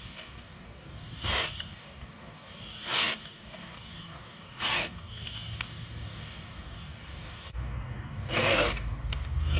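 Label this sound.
chain file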